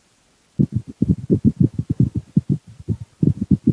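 A quick, irregular run of low thuds, about seven or eight a second, starting about a second in.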